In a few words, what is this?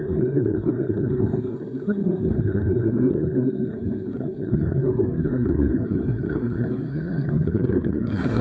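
underwater noise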